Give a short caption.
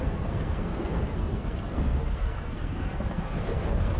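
Small waves washing up the sand at the water's edge.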